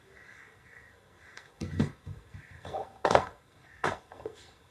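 Handling sounds from a plastic rechargeable LED torch and its cardboard box being moved about on a table: after a quiet start, about five short knocks and clicks, the loudest a little after three seconds in.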